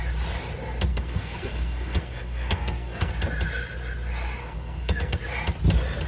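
Handling noise from a phone held close in a cramped hiding spot: scattered soft clicks and rustles over a steady low hum.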